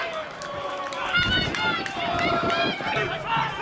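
Several voices shouting and calling out across a football pitch, overlapping in short bursts.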